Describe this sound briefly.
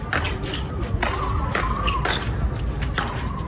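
Speedball rackets striking the ball on its tether in a fast doubles rally.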